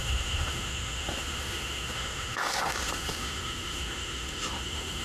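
Night insects, likely crickets, trilling steadily in two high, unbroken bands. About two and a half seconds in comes one brief scrape or rustle, the loudest moment.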